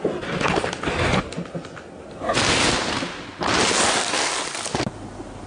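Packaging being handled: knocks and scraping of the cardboard box and foam tray, then a plastic bag pulled off the unit in two long rustling swishes, about two and a half and three and a half seconds in. A low steady hum remains near the end.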